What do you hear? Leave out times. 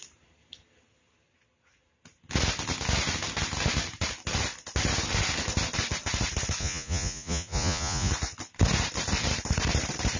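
Dream Flower Fountain ground firework burning: a faint hiss of spraying sparks.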